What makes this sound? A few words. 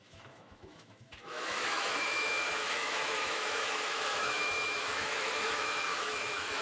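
hair dryer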